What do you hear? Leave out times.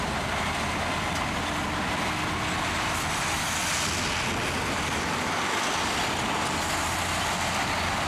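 Heavy diesel earthmoving machinery working, its engines running loud and steady, with faint high whines coming and going.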